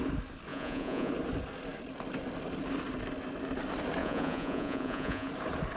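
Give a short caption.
Mountain bike rolling fast over a dirt and rock singletrack: tyres rumbling on the ground, the bike rattling with frequent knocks over roots and rocks, and a steady buzz throughout.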